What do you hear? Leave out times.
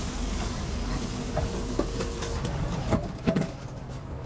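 Clicks and knocks of a UFO burger press's metal handles and plates as the sealed buns are taken off, with paper rustling as a burger is wrapped, over a steady background hum.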